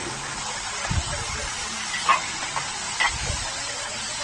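Meat sizzling in a large steel wok over a wood fire: a steady hiss with heavy steam rising, with a few brief louder sounds about two and three seconds in.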